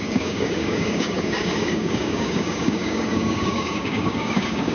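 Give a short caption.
Merseyrail electric multiple unit moving through the station, its wheels clicking over the rail joints.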